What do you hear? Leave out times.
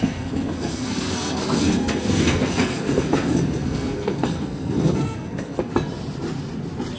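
Goods train wagons rolling past on the rails.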